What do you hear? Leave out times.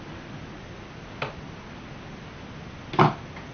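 Sparse small metallic clicks and taps, irregularly spaced, as a tiny self-tapping screw is fiddled into a tag-board mounting on a Marconi CR100 receiver's metal chassis with fingers and tweezers. The loudest click comes late on, over a faint steady hum.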